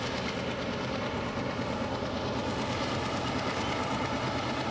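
MLW MX636 diesel-electric locomotive running steadily under load as it hauls a freight train across a steel trestle viaduct, its diesel engine hum mixed with the noise of wheels on the rails.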